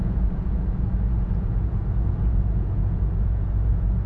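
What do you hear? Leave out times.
Car cabin noise while driving on a highway: a steady low rumble of tyres and engine, recorded from inside the car as it slows from about 58 to 39 mph.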